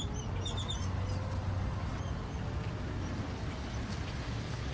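Outdoor background: a steady low rumble, with small birds chirping briefly at the start and a few faint chirps after.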